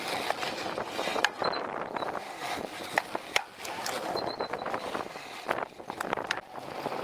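Knobby mountain-bike tyre rolling on a concrete path, heard from a camera on the front fork, with frequent sharp clicks and rattles from the bike over bumps.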